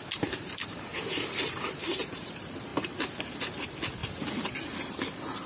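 Close-up eating sounds: soft chewing and wet mouth clicks as silkworm pupae and rice are eaten by hand, with a few sharp clicks scattered through.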